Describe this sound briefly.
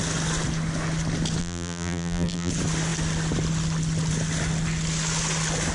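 Wind buffeting the microphone.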